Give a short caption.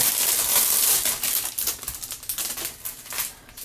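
Clear plastic packaging crinkling and rustling as a bundle of bagged diamond-painting drills is handled, with quick clicks of the small bags.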